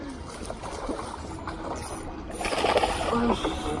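Water splashing and swirling as a fish strikes at a floating lure at the surface, growing louder for about a second near three seconds in.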